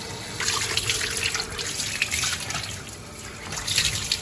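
A tap running steadily into a sink basin, with splashing from about half a second in as hands scoop the water up to wash the face.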